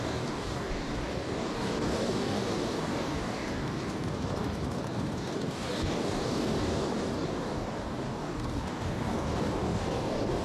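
Ocean surf breaking and washing up the beach, swelling and fading every few seconds, with wind buffeting the microphone.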